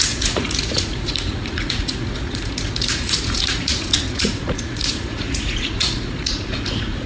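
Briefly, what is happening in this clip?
Close-up eating sounds of people eating boiled seafood by hand.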